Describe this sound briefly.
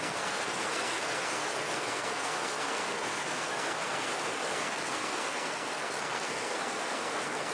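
Heavy downpour of rain pelting wet paving and standing water, a dense, steady hiss of countless splashing drops.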